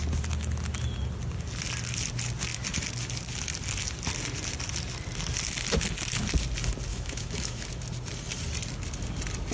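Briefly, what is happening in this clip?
Rustling and crackling with many small clicks: fabric and handling noise close to the microphone as kittens move about on blankets.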